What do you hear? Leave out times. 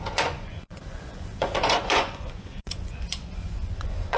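Fidget toys being handled and set into the plastic trays of a rolling-cart organizer: irregular knocks, clatters and rubbing against the plastic.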